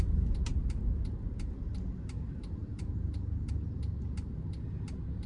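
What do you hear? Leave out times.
Cabin noise of a 2012 Honda Freed minivan on the move: a steady low rumble from its 1.5-litre L15A four-cylinder engine and the road, heard from inside the car.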